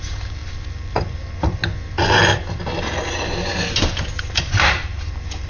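Small metal parts being handled and fitted by hand on a four-speed transmission's front cover: scattered light clicks, a short scrape about two seconds in, and one sharp clack near the end as the cover and its bolts are set in place over the input shaft.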